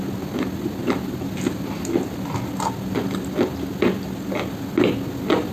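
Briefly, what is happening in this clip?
A chunk of Ural black edible clay being bitten and chewed.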